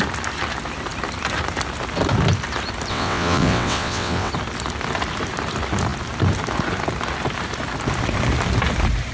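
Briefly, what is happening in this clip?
Steady rain pattering.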